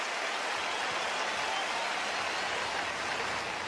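A large arena audience applauding, a dense, steady clatter of many hands that starts to ease off near the end.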